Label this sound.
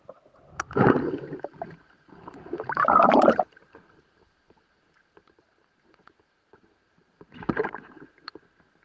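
water splashing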